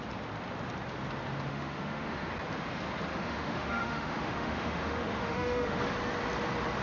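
Steady urban traffic noise, a dense hum that swells slightly over the stretch, with a few faint brief tones over it.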